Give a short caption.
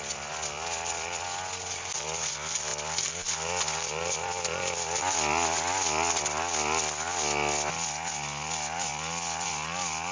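Backpack brush cutter engine running at high revs, its speed rising and falling as the blade cuts through dense undergrowth.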